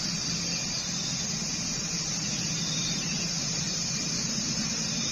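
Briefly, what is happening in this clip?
Steady high-pitched chorus of insects, with a low steady hum underneath.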